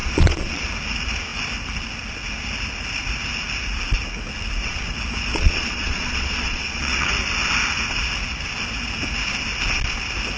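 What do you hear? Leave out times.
Wind noise on a helmet-mounted action camera while windsurfing.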